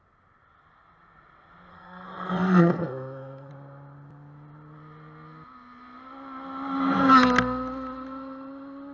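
Rally car engine on a gravel stage, revving hard and changing gear as it comes closer, in two loud surges about three and seven seconds in.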